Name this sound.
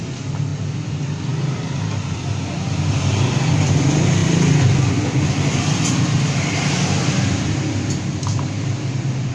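vehicle engine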